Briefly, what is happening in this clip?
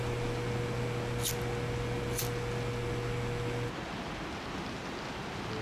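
Steady electrical hum of a neon tube.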